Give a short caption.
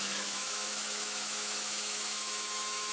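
Belt grinder running with a forged O1 tool steel blade held against the belt, grinding its profile: a steady high whine with a grinding hiss.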